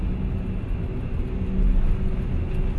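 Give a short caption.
Cockpit noise of a KC-10 Extender at takeoff power during its takeoff run and lift-off: a loud, steady low rumble of engines and airflow with a faint steady hum.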